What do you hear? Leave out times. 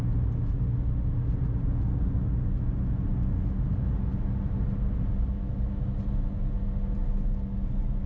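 Renault Clio Symbol's engine and road noise heard from inside the cabin while driving, a steady hum.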